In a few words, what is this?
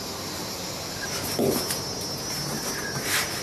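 crickets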